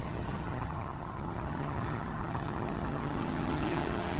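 The rebuilt 396 big-block V8 of a 1967 Chevelle SS runs under the cabin for about a second while driving. It then cuts abruptly to a steadier outdoor vehicle drone, with a vehicle passing near the end.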